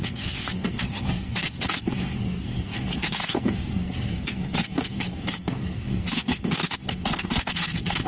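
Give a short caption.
Pneumatic upholstery staple guns firing in quick sharp clicks as leatherette is stapled onto office chair frames.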